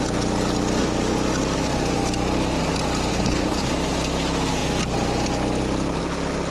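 Small petrol engine of a walk-behind self-propelled mower running steadily under load as it cuts through tall grass and weeds.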